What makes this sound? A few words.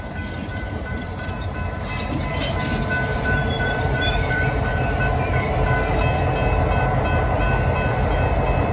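train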